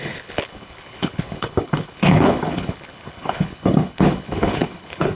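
Hard plastic Milwaukee Packout tool cases being lifted and set onto a stack, a series of separate knocks and clunks. The loudest comes about two seconds in.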